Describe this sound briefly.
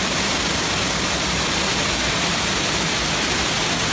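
Steady rush of falling water from artificial waterfalls cascading down rockwork: a loud, even hiss.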